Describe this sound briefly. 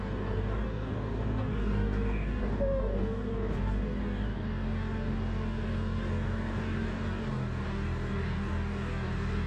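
Caterpillar backhoe loader's diesel engine running as the front loader bucket is worked, its speed stepping up and down several times with load. A few short higher tones come and go over the engine.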